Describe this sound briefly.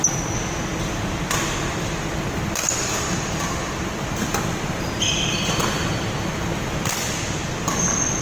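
Badminton rally.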